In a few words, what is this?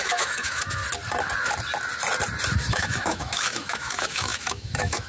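trowel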